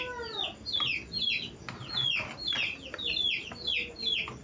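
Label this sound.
bird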